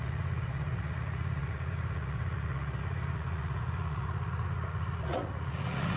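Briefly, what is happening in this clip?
Wood-Mizer LT15 portable sawmill's gasoline engine running steadily.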